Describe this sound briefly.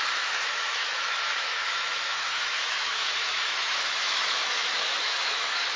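HO-scale model train cars rolling past close by on plastic roadbed track.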